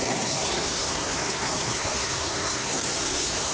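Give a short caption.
A small, low-running stream splashing steadily over rocks into a shallow pool, heard close to the water.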